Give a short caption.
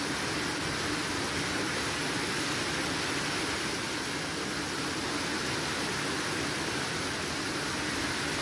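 Heavy rain pouring down steadily as a dense, even hiss.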